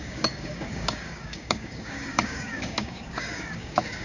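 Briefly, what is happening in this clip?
A large knife chopping through a red snapper head on a wooden block.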